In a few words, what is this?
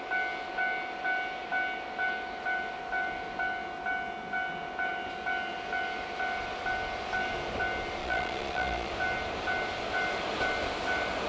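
level crossing alarm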